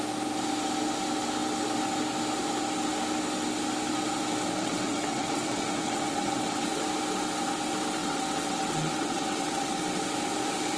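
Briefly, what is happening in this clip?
Small CNC milling machine running at top spindle speed, its 1/16-inch end mill cutting a groove into a brass disk: a loud, steady machine whine with several held tones over a hiss.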